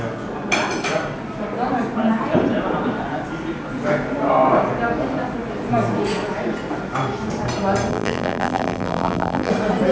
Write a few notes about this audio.
trattoria celentano, spaghetti carbonara, re-opening after renovation. prices are still ok.